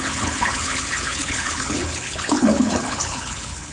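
Toilet flushing: a steady rush of water with gurgling surges, the loudest a little before three seconds in, then tailing off as the bowl empties.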